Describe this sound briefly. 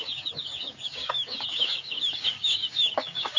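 A brood of chicks peeping loudly and continuously, a dense stream of short high chirps, with a few short lower clucks mixed in. The chicks are excited while feeding on black soldier fly larvae.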